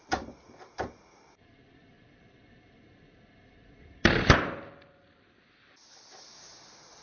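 Two sharp clicks, then, about four seconds in, a loud burst of under half a second as a pencil's graphite lead, fed 590 volts straight off a large transformer, arcs and explodes, splitting the pencil in half. The burst fades over about a second.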